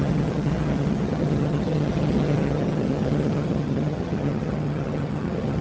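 Ocean surf: a steady wash of breaking waves, slowly fading toward the end.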